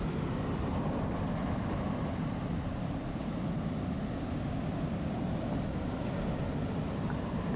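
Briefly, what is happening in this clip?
Steady wind buffeting the microphone, with the rush of sea surf behind it.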